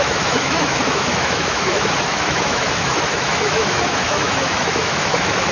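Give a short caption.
Steady rushing of water, an even hiss that holds at a constant level throughout.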